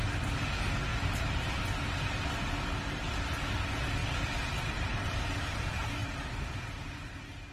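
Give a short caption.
Steady road, tyre and engine noise inside a Toyota car's cabin while it drives at speed.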